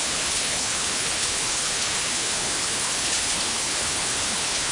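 Loud, steady static hiss like white noise, with no other sound heard through it.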